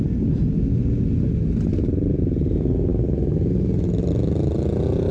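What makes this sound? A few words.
motorcycle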